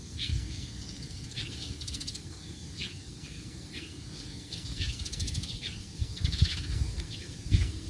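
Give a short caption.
Scattered short, high bird chirps.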